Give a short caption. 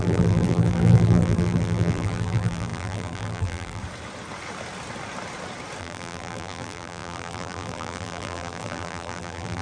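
Thunderstorm: steady rain hiss.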